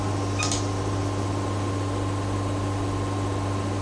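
A computer mouse clicking twice in quick succession, a little over half a second in, over a steady low electrical hum.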